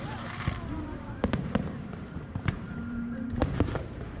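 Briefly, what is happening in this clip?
Aerial firework shells bursting.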